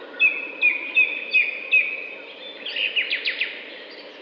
Voverynė, Lithuania, evening soundscape
quarantine evening walk in the wood. birds, distant dogs...